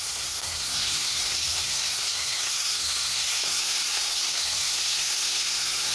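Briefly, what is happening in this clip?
Raw prawns sizzling in hot oil in a kadhai.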